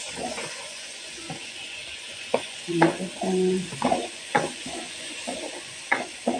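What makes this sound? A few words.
frying food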